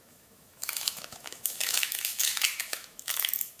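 Plastic wrapper of a Panini Mosaic basketball card pack crinkling and tearing as it is pulled open by hand. The crackling starts about a second in and runs in uneven spurts with a short lull near the end.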